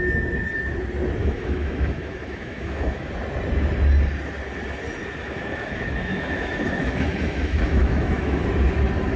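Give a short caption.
Empty railroad tank cars of a freight train rolling past on the rails, a steady rumble of wheels and cars, with a high squeal from the wheels that swells and fades several times.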